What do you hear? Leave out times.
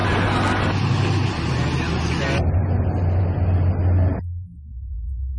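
Outdoor ambience of a large crowd walking and talking beside road traffic, over a steady low rumble.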